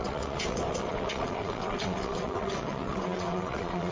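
Footsteps of someone walking on a paved boardwalk, a step about every two-thirds of a second, over a steady low hum.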